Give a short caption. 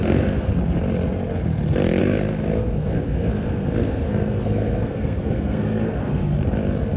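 Engines running at road speed during a quad wheelie ride: a sport quad (ATV) and the vehicle following it, the engine pitch rising and falling with the throttle.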